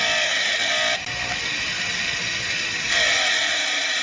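Bench grinder's wire wheel brushing a cast copper ingot: a loud steady hiss of wire on metal over the motor's whine. It eases a little about a second in and rises again about three seconds in as the bar is pressed harder against the wheel.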